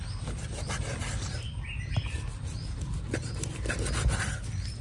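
Knife rubbing and scraping through the flesh of a large hairtail fish as it is filleted off the backbone, a few faint strokes. Faint high chirps repeat in the background.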